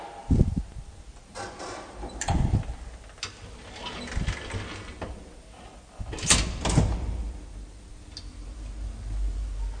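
An old Graham Brothers elevator's doors and gate being worked: a series of bangs, clatters and clicks, the loudest a double bang about six to six and a half seconds in. After that a low steady hum builds, as the lift runs.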